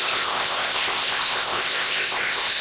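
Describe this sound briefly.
Loud, steady rushing noise with no tone or beat.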